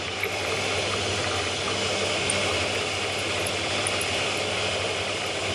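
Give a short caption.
Pillar drill running steadily while an end mill cuts a Woodruff key slot into a metal shaft held in a machine vice, with a few small ticks from the cut.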